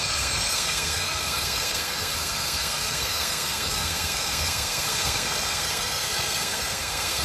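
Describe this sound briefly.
Radio-controlled scale Alouette II helicopter hovering low, its drive and rotor making a steady, dense whine over a low rumble.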